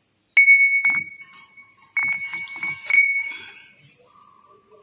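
Steel gear parts clinking together, each knock leaving a bell-like ring: a sharp clink about half a second in, then a quick run of lighter knocks a couple of seconds later, as the machined spiral bevel pinion is fitted against the crown gear.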